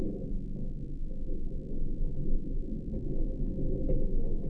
Kaunas, Lithuania, flagpole
High flagpole at Kaunas castle. Geophone contact recording.
Kauno apskritis, Lietuva, 17 August 2021, ~17:00